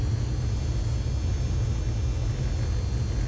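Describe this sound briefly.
Electric locomotive running at speed, heard inside the driver's cab: a steady, loud rumble of wheels and running gear on the rails, with several faint, constant high whining tones over it.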